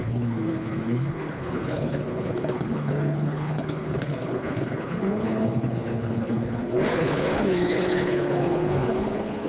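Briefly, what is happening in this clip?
Tuned BMW 335i's twin-turbo N54 straight-six accelerating hard through the gears, heard from inside the cabin.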